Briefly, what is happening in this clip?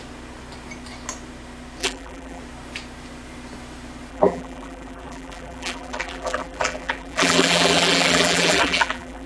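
Husqvarna 150BT leaf blower's two-stroke engine firing on fuel primed down the plug hole.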